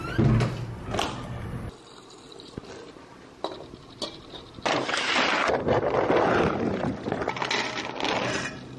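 Dry dog kibble rattling and rustling as a hand scoops it out of a paper food bag, most densely for a couple of seconds around the middle, with scattered knocks and clicks around it.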